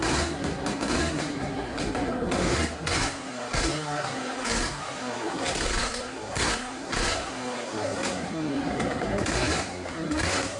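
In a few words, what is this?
motorcycle exhaust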